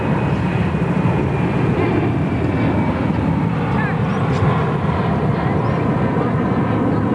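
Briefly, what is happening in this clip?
Airplane engine noise from a passing aircraft: a loud, steady rumble with a faint high whine that slowly falls in pitch.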